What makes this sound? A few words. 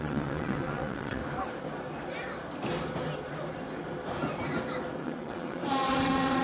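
trolley whistle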